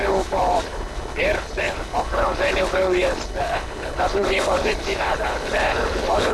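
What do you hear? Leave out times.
Speedway motorcycles' 500 cc single-cylinder engines racing round the track, their pitch rising and falling as they accelerate and ease off through the bends.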